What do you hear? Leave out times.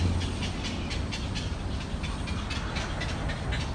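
Street traffic rumble.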